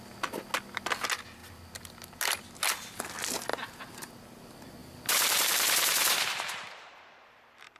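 Suppressed Steyr AUG in 5.56 with an AAC SDN-6 suppressor firing a full-auto burst of about eleven rounds in just under a second, about 630 rounds a minute, with the suppressor gas plug fitted. The burst comes a little past the middle and dies away in an echo, after a few sharp clicks.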